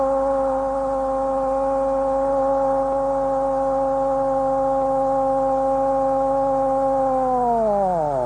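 A football commentator's long drawn-out goal cry: one 'gooool' held at a steady pitch for about eight seconds, its pitch falling away at the end.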